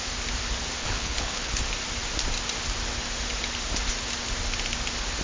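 Scattered light clicks and handling noise as small case screws are worked out of the plastic underside of an HP ze4700 laptop with a small Phillips screwdriver, over a faint steady hum.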